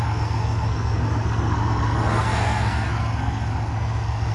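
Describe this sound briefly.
BNSF diesel-electric locomotives pulling a double-stack container train away from a stand.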